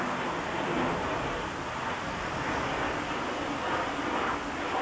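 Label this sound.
honey bees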